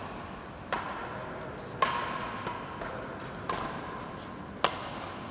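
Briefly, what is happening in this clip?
Badminton rackets striking a shuttlecock in a doubles rally.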